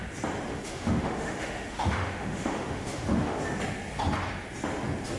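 SP-U10 automatic suppository forming, filling and sealing machine running, its stations cycling with a regular clatter of mechanical knocks about twice a second over a steady machine din.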